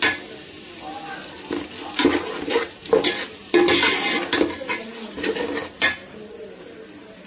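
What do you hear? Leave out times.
A perforated steel spoon stirring a mint, coriander and green-chilli paste into fried onions in hot oil in a metal pot.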